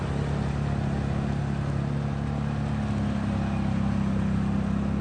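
Off-road vehicle engine running steadily under load as it tows a tub through a mud pit.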